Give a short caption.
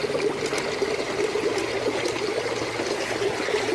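Small woodland stream running and trickling steadily.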